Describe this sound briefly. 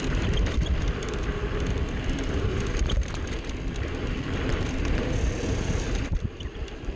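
Mountain bike rolling fast down a dirt singletrack: steady tyre noise on the dirt, with frequent knocks and rattles from the bike over bumps, and wind buffeting the action camera's microphone.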